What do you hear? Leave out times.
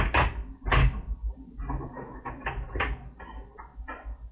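Hands and tools working on a laptop's plastic case during disassembly: a run of clicks, knocks and rattles.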